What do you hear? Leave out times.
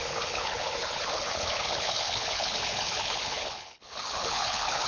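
Spring water pouring from a stone spout into a stone trough.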